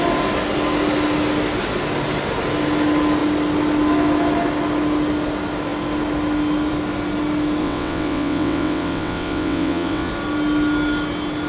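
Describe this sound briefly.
Plastic pipe extrusion line running: a steady, loud whirring noise of motors with a steady hum that wavers slightly.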